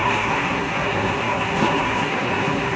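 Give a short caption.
Volvo FM 370 refuse truck's diesel engine idling steadily, with a steady high tone running over the hum.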